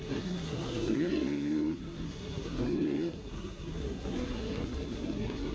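Kawasaki KX450F motocross bike's four-stroke single-cylinder engine running under riding load, its pitch rising and falling as the throttle is worked, with wind rushing over the microphone.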